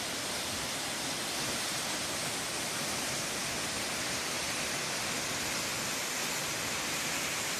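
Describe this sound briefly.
Steady, loud rush of Changey Falls, a waterfall dropping about 150 m and crashing into its plunge pool.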